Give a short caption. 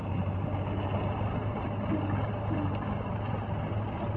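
Diesel engines of a JCB 3DX backhoe loader and a Mahindra 275 DI tractor running at work, a steady low engine drone throughout.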